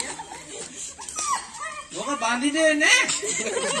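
Whimpering, dog-like cries, starting about a second in and growing louder and higher-pitched, with a rising whine near the end.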